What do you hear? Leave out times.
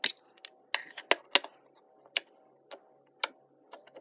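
Orange glitter slime in a small clear plastic tub being opened, poked and pulled out by hand: a run of sharp, irregular clicks and pops.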